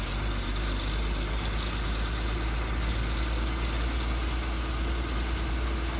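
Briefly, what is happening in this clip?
A bus engine is heard from inside the cab while driving, with a steady low rumble and frequent rattles and clicks from the vehicle.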